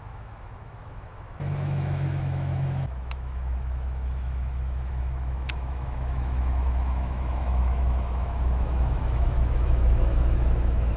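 A motor engine running with a steady low hum that starts about two seconds in, drops in pitch about a second later, and slowly grows louder.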